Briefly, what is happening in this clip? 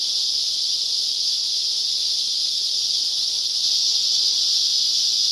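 Cicadas in the trees singing in chorus, a loud, steady, high-pitched buzz without a break. It is made by males rapidly vibrating their drumlike tymbals to call females to mate.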